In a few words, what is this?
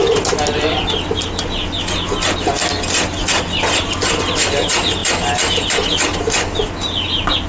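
knife chopping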